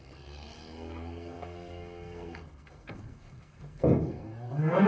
Veals are separated from cows. This makes a mega cow crisis. A veal is crying so much that it losts voice. This makes a monstruous bear sound, grouar ! Thanks to Didier Ryckbosch welcoming me in the farm.